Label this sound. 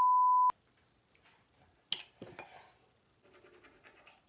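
toothbrush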